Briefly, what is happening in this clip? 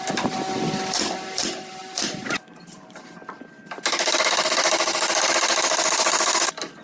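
Cordless impact driver driving a screw into the pine pallet wood.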